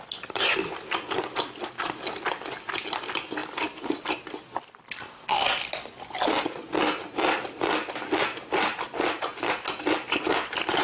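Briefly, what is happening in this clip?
A person chewing a mouthful of food close to the microphone.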